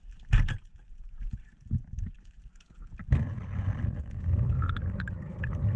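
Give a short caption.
Underwater sound on a diver's camera.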